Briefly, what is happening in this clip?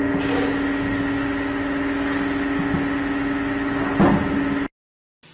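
Steady machinery hum with a strong low tone, in a large factory hall, with a couple of brief knocks.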